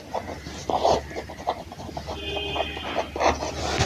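Pen writing on lined notebook paper: faint scratching strokes, the strongest about a second in.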